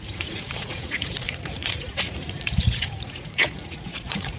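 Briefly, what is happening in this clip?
Water sloshing and splashing irregularly as a person wades waist-deep, pushing a bamboo-framed push net through a muddy creek.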